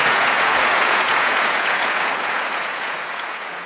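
Large audience applauding, the clapping fading away steadily toward the end.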